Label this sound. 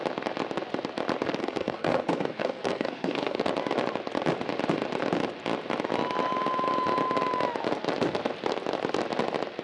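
fireworks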